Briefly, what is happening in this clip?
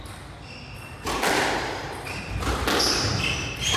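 Squash rally.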